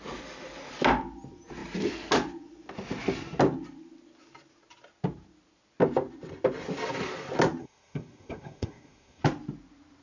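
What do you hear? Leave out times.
Wooden cabinet drawers sliding on their runners and knocking shut, several times over.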